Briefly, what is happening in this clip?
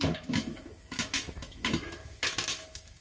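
Popcorn kernels popping inside a covered stainless steel pot.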